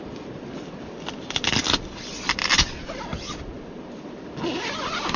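Tent door zip being worked from outside on a Robens Pioneer 2EX tent: a few short rasping pulls about one and a half and two and a half seconds in, then a longer run near the end, with the nylon door fabric rustling.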